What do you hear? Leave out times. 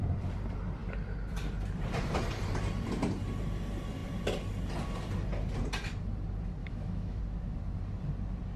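Tram halting at a stop: its motor whine falls away as it comes to a standstill, with a steady low rumble underneath. The doors knock and slide open.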